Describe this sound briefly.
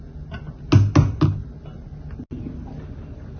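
Sharp knocks of kitchen utensils against a stainless steel soup pot.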